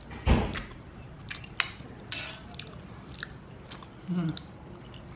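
A person eating from a bowl with a spoon: chewing, with scattered light clicks of the spoon against the bowl and one thump about half a second in. A brief 'mm' near the end.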